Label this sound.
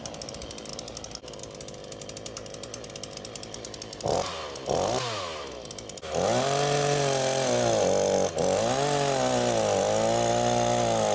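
chainsaw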